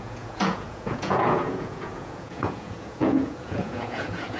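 Four separate knocks and clatters of cookware being handled, the loudest about one and a half seconds in, with a short sharp click just past the middle.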